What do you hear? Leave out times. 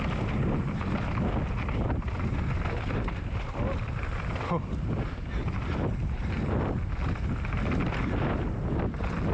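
Wind buffeting the microphone of a mountain biker's action camera during a fast descent of a dirt trail, with tyre noise on the dirt and the bike clattering over bumps throughout.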